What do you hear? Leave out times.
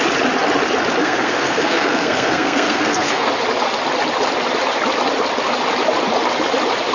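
Shallow stream running over rocks: a steady rush and trickle of water.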